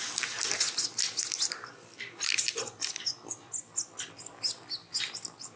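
Kitten chewing and gnawing on a person's finger: a quick, irregular run of small wet clicks and smacks from its mouth, several a second.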